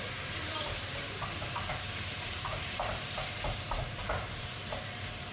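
Food sizzling in a frying pan while being stirred with a spatula, with a steady hiss and a scattering of short scrapes and taps of the utensil against the pan from about one and a half seconds in.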